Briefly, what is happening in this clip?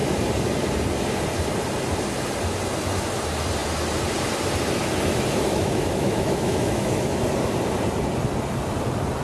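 Sea surf.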